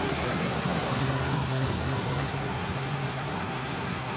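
A motor vehicle's engine running with a steady low hum over road-traffic noise. The hum is strongest for the first three seconds or so, then eases.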